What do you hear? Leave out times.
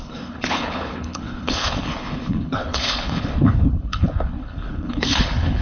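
Shotgun shots from several guns firing at passing thrushes.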